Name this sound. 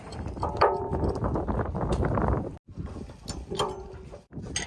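excavator bucket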